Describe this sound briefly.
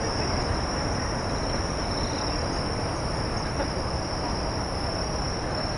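Night insects, crickets or similar, keeping up a steady high-pitched trilling from the grass, over a low steady rumble of background noise.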